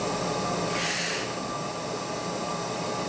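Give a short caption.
Shop vac running steadily, sucking the air out of an inflatable culvert plug through a hose fixed to its valve, to deflate it for packing.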